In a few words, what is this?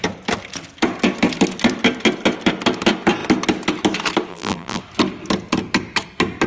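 hammer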